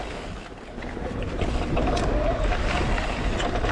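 Electric mountain bike ridden fast down a dirt forest trail: wind rumbling on the camera's microphone, tyres and frame rattling and clicking over roots and rocks, and a faint wavering whine from the assist motor. It gets louder about one and a half seconds in as the bike picks up speed.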